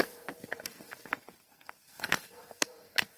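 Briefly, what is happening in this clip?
A large paper sack of dry cat food crinkling and rustling as it is handled in a cardboard box.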